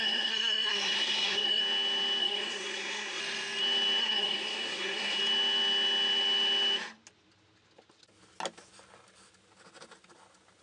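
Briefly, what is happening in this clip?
Red combination belt-and-disc sander running, its abrasive belt grinding the steel blade of a machete made from a chainsaw bar.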